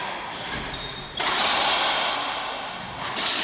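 Racquetball struck hard in an enclosed court: a loud, sharp crack about one and a half seconds in that echoes and dies away slowly, and a second, weaker crack near the end.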